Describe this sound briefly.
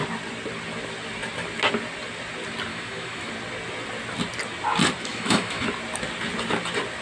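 Kitchen knife slicing through a parrotfish on a wooden cutting board: irregular sharp knocks of the blade against the board, over a steady low hum.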